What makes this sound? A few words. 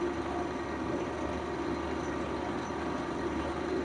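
boring machine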